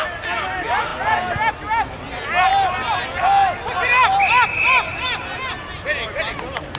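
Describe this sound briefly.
Men's voices shouting and calling out during an Australian rules football match, short loud calls one after another, with no clear words.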